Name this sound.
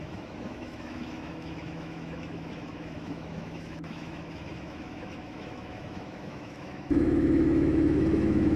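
boat engine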